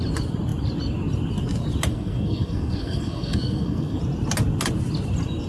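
Small tools clicking against the spring-wire release clips behind a Tesla's steering-wheel airbag as they are worked to unlatch it: a few short sharp ticks over a steady low background rumble.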